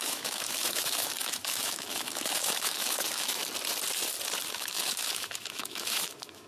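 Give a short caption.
Clear plastic inner bag of an Ameriqual MRE crinkling and crackling as hands tear it open and handle the cardboard entrée box and packets inside.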